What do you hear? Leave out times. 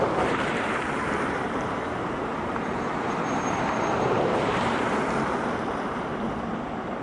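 Road traffic going by.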